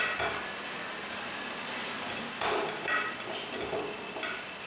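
Several faint, light clinks and taps on a ceramic plate as peeled eggplant slices are laid onto it, a few of them with a short ring.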